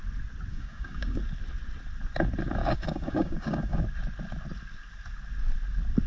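Underwater sound through a diving camera's waterproof housing: a dull, low rush of moving water, with a run of knocks and scrapes about two to four seconds in.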